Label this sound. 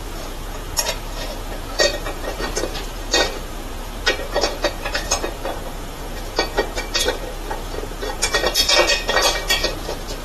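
bolts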